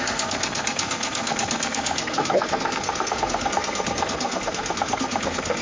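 Doll toy horizontal steam engine running fast on compressed air, its single cylinder exhausting in a rapid, even beat of puffs and clicks. The engine is running smoothly.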